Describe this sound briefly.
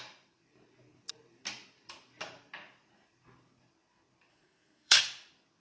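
Hard plastic pieces of a 3D-printed snake skull model clicking and knocking as they are handled and fitted together, about a dozen sharp clicks at irregular intervals.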